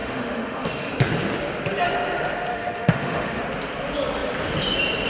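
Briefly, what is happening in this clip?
A futsal ball being kicked and bouncing on a sports-hall floor, a scatter of sharp knocks.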